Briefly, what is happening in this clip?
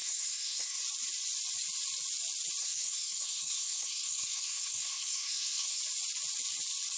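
Raw beef cubes searing in hot olive oil in a heavy pot, browning.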